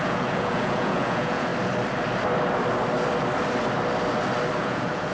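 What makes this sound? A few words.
helicopter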